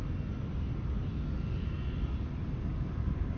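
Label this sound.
aircraft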